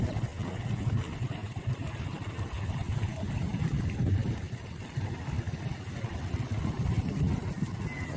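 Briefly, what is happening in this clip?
Outdoor seaside ambience: a low, uneven rumble, with faint voices of people in the background.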